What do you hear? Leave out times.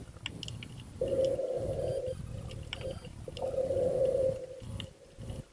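Underwater sound through a camera's waterproof housing.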